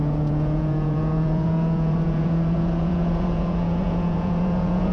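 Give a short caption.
Race car engine heard from inside the cockpit, running hard on track.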